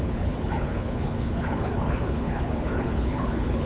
中正公園遊客中心, Keelung City - Visitor Centre
Visitor Centre, in the Park, Ambient sound
Zoom H2n MS+XY +Sptial Audio